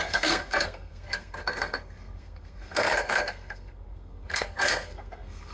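Folding mini scaffold that doubles as a multi-purpose ladder being reset into a new configuration: its metal parts clank and rattle in about four bunches of knocks.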